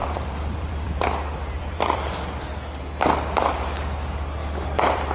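A string of irregular thumps and knocks, about six in five seconds, over a steady low hum.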